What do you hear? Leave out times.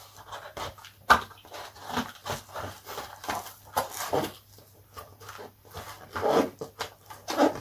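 Scissors snipping plastic ties and a cardboard toy box with its plastic packaging being handled: scattered clicks, rustles and scrapes.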